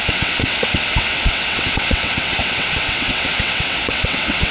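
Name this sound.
mouse clicks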